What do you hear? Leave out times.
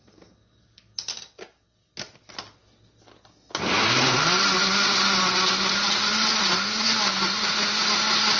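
Walita Roma 325 W blender: a few knocks and clicks.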